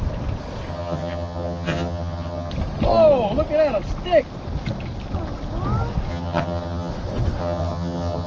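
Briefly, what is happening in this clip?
Wind buffeting the microphone on a small aluminum boat, with knocks on the hull and water splashing as a crab ring net is hauled up by its rope.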